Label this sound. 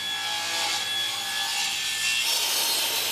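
power saw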